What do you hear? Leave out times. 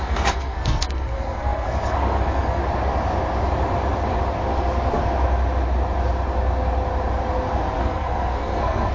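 Steady low rumble of a passenger train running at speed, heard from inside the carriage, with a faint steady hum in the midrange.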